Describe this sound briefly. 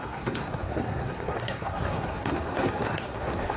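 Pot of rice boiling hard over a wood fire.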